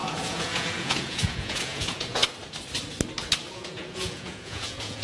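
Bustle of a crowd: indistinct voices under a run of irregular sharp clicks and knocks, the sharpest few coming about two and a half to three and a half seconds in.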